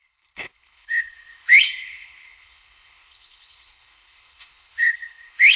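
Northern bobwhite quail whistling its two-note 'bob-white' call twice: each call is a short level whistle followed by a louder, sharply rising one. A faint high twitter of another bird comes between the two calls.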